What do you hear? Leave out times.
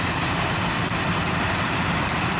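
Steady low rumble of road traffic and idling vehicles.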